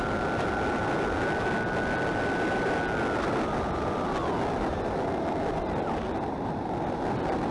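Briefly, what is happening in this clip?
Electric motor and propeller of an AR Pro 1000 flying wing heard from its onboard camera, a whine over heavy wind rush; the whine's pitch dips, climbs and steps with the throttle.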